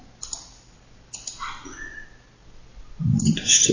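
Two faint computer mouse clicks about a second apart, followed near the end by a brief low vocal sound.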